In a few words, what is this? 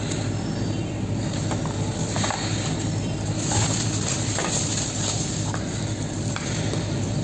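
plastic wrapping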